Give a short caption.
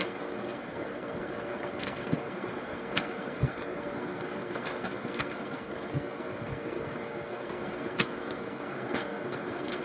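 Banknotes being handled and laid out on a table: scattered light clicks and rustles of the notes, over a steady background hum.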